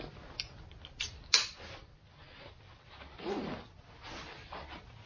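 Backpack hip-belt straps being handled and fastened: webbing and fabric rustling with a few sharp clicks, the loudest about one and a half seconds in as the buckle snaps shut, and a louder rustle of the straps being drawn tight about three and a half seconds in.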